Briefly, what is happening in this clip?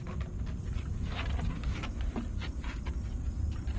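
A pack of basset hounds moving about on wooden deck boards: scattered clicks and scuffs of paws and nails, irregular throughout, over a steady low rumble.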